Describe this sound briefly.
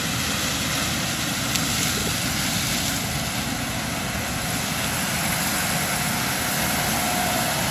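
Case IH 2388 combine's diesel engine and threshing machinery running steadily as it harvests corn.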